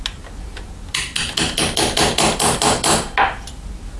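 A small hammer tapping a punch in a quick run of about a dozen light metal taps, roughly five a second, then one last tap. It is driving down the tang of a thread insert fitted in the rocker stud hole of a Morini cylinder head, to break the tang off.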